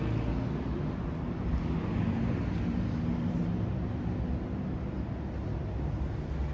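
Road traffic noise: a motor vehicle's engine and tyres running steadily close by, with a low engine hum.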